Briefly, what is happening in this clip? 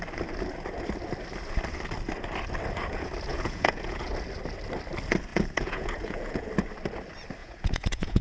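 Yellow plastic alpine slide sled running down a concrete track: a steady rumbling scrape of the sled on the concrete.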